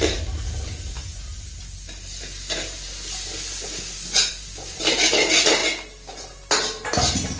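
Metal ladle scraping and clanking against an aluminium kadai as sliced onions are stirred while frying in oil, with sizzling underneath. The scrapes come irregularly, the longest and loudest spell about five seconds in.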